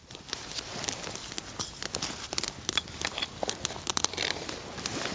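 Small birch-bark and twig fire crackling and popping just after lighting, with dry twigs and leaves rustling as it is fed. Near the end, a louder rustle of dry leaves as the person gets up beside it.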